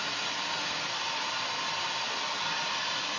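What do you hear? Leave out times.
Steady hiss of compressed shop air flowing through a rod-bearing clearance tester fitted to an engine cylinder, with three brief clicks spread through it.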